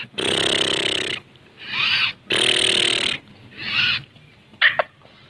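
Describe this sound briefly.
Black francolin calling.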